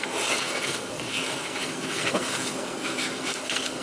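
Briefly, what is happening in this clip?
Clothing and a cloth tote bag rustling as a hoodie is handled and pulled on.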